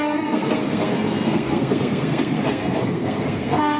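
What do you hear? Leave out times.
Indian Railways WAG-9 electric locomotive sounding its horn in four short blasts, the first two loudest and the last two fainter, as it runs through the station. Under the horn, the steady rumble and clatter of the passing coaches grows louder.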